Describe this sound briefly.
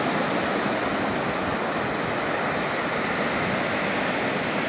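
Surf breaking and washing up a sandy beach in a steady rush, with some wind on the microphone.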